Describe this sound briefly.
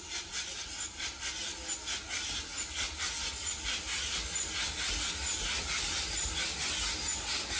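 BR Standard Class 2MT 2-6-0 steam locomotive 78019 running in alongside the platform at the head of a train of coaches, growing louder as it comes close. It makes a low rumble with a hiss of steam and a quick, steady clicking.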